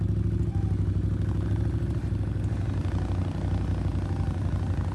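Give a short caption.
ATV engine running under throttle while the machine is worked out of deep snow.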